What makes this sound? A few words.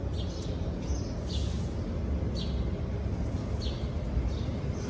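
bird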